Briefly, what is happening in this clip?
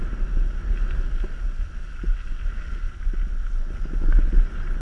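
A mountain bike rolling fast down a dirt singletrack, heard from a camera on the bike or rider: a steady rumble and rattle of tyres and frame with wind buffeting the microphone.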